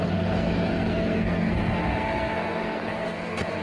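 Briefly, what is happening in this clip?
Steady electrical hum with a few held tones from an energized stepper motor and its microstepping driver.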